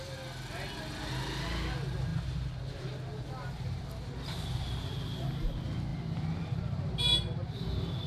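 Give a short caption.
Low, uneven rumble of passing road traffic.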